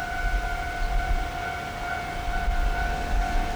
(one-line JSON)
{"title": "Fongshan, Kaohsiung - Beside the railroad", "date": "2012-03-17 13:46:00", "latitude": "22.63", "longitude": "120.36", "altitude": "10", "timezone": "Asia/Taipei"}